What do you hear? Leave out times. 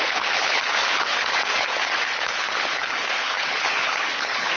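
Crowd of schoolchildren and adults applauding.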